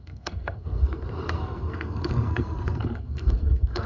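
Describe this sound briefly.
Light, irregular clicks and taps of a small hex driver and plastic RC-truck parts being worked, as a screw is being backed out of a plastic part whose screw seat is wallowed out.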